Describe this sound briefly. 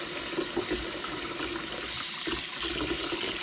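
Kitchen faucet running into the sink during hand dishwashing, with scattered clinks and knocks of dishes.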